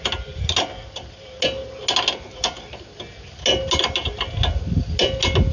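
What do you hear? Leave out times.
A 14 mm ring spanner and a 5 mm Allen key are working the rusty top nut of a Mazda 3's front drop link back and forth.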